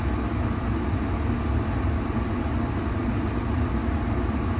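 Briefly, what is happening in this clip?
Ford Maverick's HVAC blower running on full heat, a steady rush of air from the front dash vents with a low hum beneath it.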